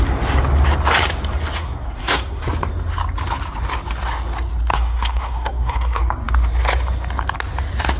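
Pleated paper element of a used oil filter being pulled apart and handled with gloved fingers: irregular crackles and scrapes of the stiff oily paper folds, over a steady low rumble.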